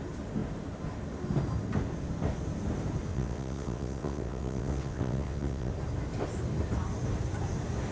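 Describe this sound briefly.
Heritage railway passenger coach running on the rails, heard from inside the compartment: a steady low rumble of the wheels with irregular clicks and knocks from the track, as the train runs in alongside a station platform.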